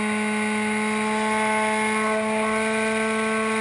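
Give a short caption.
Radio-controlled model plane's motor and propeller running with a steady whine.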